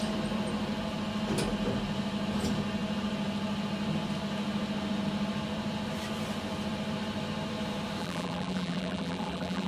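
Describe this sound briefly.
Car of a 2012 SMW traction elevator travelling between floors, heard from inside the car: a steady low hum with a few light clicks.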